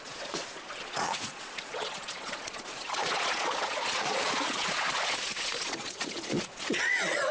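Water splashing and churning beside the boat as a hooked lake trout is brought into a landing net, building up about two and a half seconds in and lasting a few seconds. A short wavering shout from one of the anglers follows near the end.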